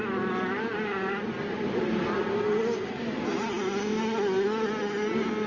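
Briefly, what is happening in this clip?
Classic 50cc two-stroke motocross bikes racing, their engines revving up and down with a wavering, rising-and-falling pitch, often more than one engine at a time.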